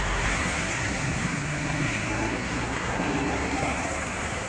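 A motor vehicle passing on a road, its engine a steady low hum that eases off slightly near the end.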